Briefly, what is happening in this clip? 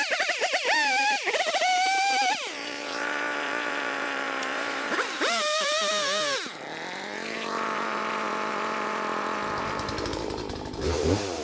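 Gas chainsaw revving and cutting into fallen timber, its pitch rising and sagging as it loads up in the cuts. It comes in several short stretches.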